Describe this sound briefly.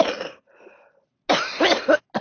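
A woman coughing.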